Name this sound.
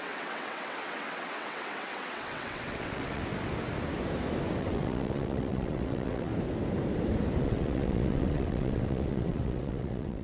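ocean waves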